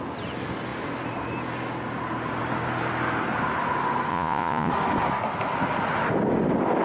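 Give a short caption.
Car on the move.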